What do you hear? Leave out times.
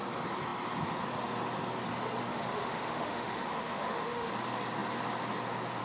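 British Rail Class 170 Turbostar diesel multiple unit departing and passing close by: its underfloor diesel engines run with a steady drone under a thin, steady high whine.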